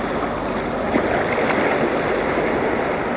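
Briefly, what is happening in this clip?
Steady rushing wash of sea water and small waves.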